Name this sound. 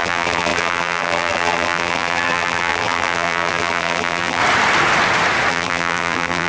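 applause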